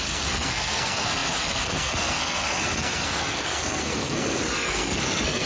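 Waterfall's falling water rushing in a steady, even hiss.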